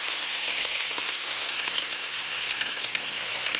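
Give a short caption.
N-scale model trains running on the track: a steady rattle of fine, rapid clicks from the wheels on the rails, with a hiss-like running noise.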